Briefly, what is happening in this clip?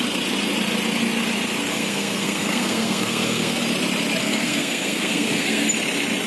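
Road traffic: a line of SUVs and motorcycles driving past with their engines running, a steady mix of engine and tyre noise.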